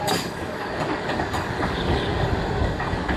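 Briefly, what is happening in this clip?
Diesel-electric multiple unit (DEMU) passenger train passing, its wheels clattering in a rapid run of clacks over rail joints and points, with a steady running tone beneath.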